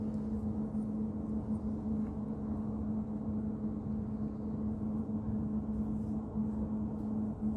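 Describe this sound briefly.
A steady machine hum holding one low pitch throughout.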